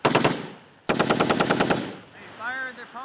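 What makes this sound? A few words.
machine gun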